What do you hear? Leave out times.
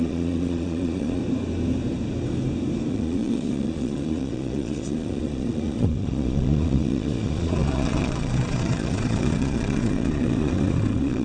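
Laserwash G5 touchless car wash spraying water over the car, heard from inside the cabin. A few faint clicks come first.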